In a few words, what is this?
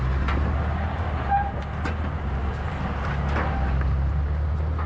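tractor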